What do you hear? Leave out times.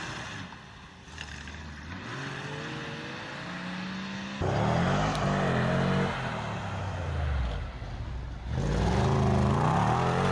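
Off-road SUV engines revving up and down again and again as they push through mud, growing louder as a vehicle comes close.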